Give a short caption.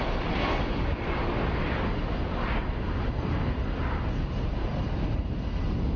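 A Boeing 737 MAX 9's two CFM LEAP-1B turbofan engines running as the airliner flies past overhead and away. The jet noise is steady and loud, with a low rumble.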